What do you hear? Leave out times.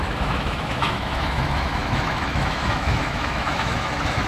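Dewatering vibrating screens running under load, shaken by twin vibration motors: a loud, steady mechanical din with a heavy low rumble that carries on without a break.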